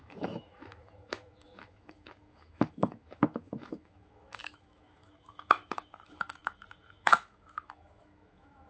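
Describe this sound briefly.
Close-miked crunching and chewing of hard, chalky pink dry bars: crisp snaps as pieces are bitten off.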